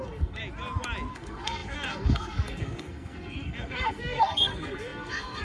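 Overlapping voices of players and spectators at a youth soccer game: scattered calls and shouts mixed into a general hubbub. A couple of brief low thumps come a little past two seconds in.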